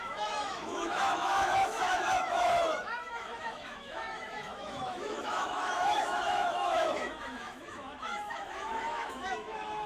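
A crowd of men shouting and yelling over one another, with several long drawn-out yells rising above the din.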